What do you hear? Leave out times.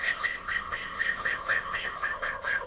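Domestic cat yowling.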